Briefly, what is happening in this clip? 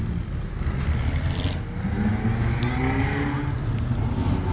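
Car engines rumbling.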